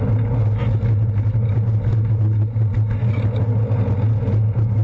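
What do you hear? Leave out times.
Steady, loud low rumble of a bicycle ride in city traffic, picked up by a handlebar-mounted GoPro: road vibration through the handlebars mixed with the noise of surrounding cars and buses.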